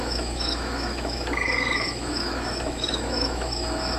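Even cricket chirping, about three chirps a second, with one short frog-like croak about one and a half seconds in.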